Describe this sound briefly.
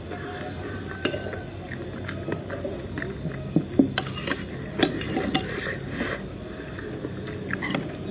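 Metal spoon clinking and scraping against a ceramic soup plate, with a few sharp clinks, and chewing between spoonfuls.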